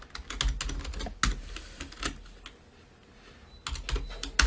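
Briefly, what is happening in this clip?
Typing on a computer keyboard: irregular runs of keystroke clicks.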